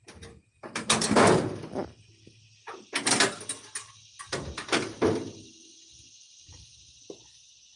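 Car hood being released at its latch and lifted open: a few clunks and scrapes of metal from the latch and hinges, the loudest about one and a half seconds in.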